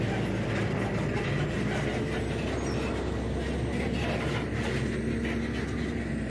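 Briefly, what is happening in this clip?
Diesel tractor-trailer hauling two grain trailers, engine running steadily under load as it drives past and pulls away up a sandy slope.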